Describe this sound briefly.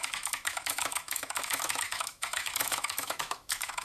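Fast typing on a Keychron K2 mechanical keyboard in an aluminium case.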